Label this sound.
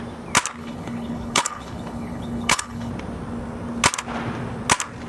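paintball marker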